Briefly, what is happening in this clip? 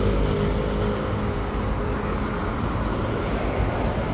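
Road traffic running by on a city street, steady.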